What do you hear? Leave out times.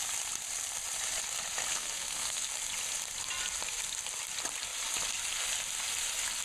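Pieces of blanched mutton frying in hot oil: a steady sizzle with scattered crackles.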